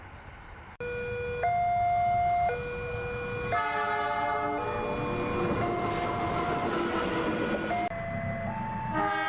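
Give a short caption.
Indonesian diesel locomotive air horns (KAI CC 206 and CC 201) sounding a series of long multi-note blasts.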